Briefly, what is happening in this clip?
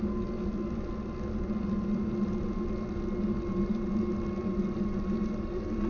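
Cargo bike rolling along a paved path: wind rumble on the action camera's microphone over a steady hum.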